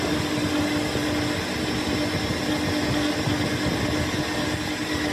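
A belt-driven lathe runs with a truck flywheel spinning on it for resurfacing. It makes a steady machine hum over a dense rushing noise, and the hum fades near the end.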